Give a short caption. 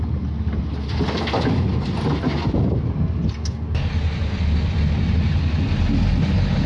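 Mercedes-Benz 3544 tipper truck's heavy diesel engine running steadily.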